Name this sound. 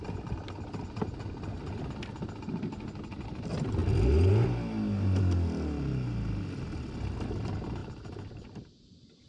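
outboard motor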